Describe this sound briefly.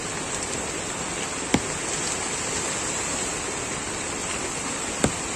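Steady rain falling on forest vegetation.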